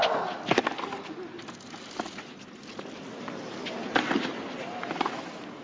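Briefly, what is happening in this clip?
Tennis rally on a clay court.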